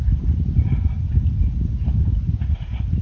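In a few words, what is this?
wind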